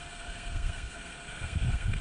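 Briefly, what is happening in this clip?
Outdoor ambience: a steady hiss with a faint constant whine.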